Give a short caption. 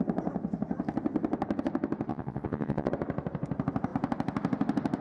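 Chinook tandem-rotor helicopter flying past, its twin rotors beating with a rapid, steady blade slap over the engine noise.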